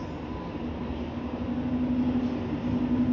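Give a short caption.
DSW21 Stadtbahn light-rail train pulling away from the platform.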